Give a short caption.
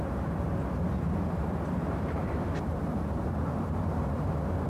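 Steady low rumble of outdoor ambience, like distant traffic.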